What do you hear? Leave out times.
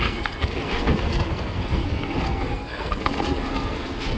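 Mountain bike riding a rough downhill trail: steady wind buffeting on the microphone over the rumble of tyres on dirt, with frequent knocks and rattles from the bike over bumps.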